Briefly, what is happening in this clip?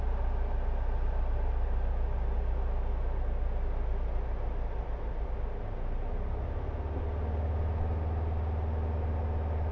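Light single-engine propeller aircraft's piston engine and propeller droning steadily, heard from inside the cockpit.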